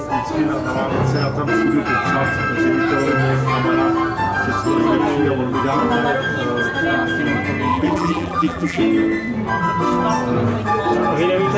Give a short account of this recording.
Hospada Na Louži, Kájovská 66, 38101 Český Krumlov